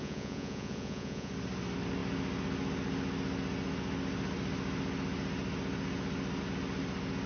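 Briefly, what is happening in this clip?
Large Kohler 1600 kW industrial diesel generator running steadily under heavy load during a load bank test, a deep, even drone.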